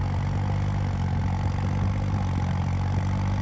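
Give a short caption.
New Holland 3630 tractor's diesel engine, fitted with a modified fuel pump and turbo, running steadily under heavy load while pulling a tyne cultivator through hard soil.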